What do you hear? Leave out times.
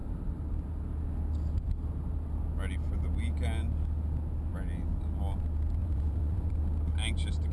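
Steady low rumble of a car's engine and tyres heard inside the cabin while driving, with a person's voice coming and going over it a few times, no clear words.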